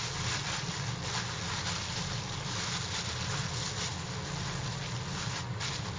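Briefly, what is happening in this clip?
Clear plastic bag crinkling and rustling as hands knead sliced red onion and bell pepper in pickling liquid inside it, with occasional sharper crackles of the plastic.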